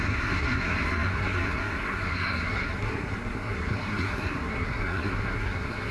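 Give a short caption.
Wind rushing over the camera microphone of a paraglider in flight: a steady low rumble with a hiss that swells and eases several times.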